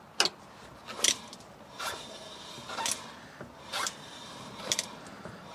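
A series of sharp clicks, about one a second, as the caravan's drum brake star-wheel adjuster is levered round tooth by tooth with a screwdriver. The shoes are being backed off so the wheel no longer drags.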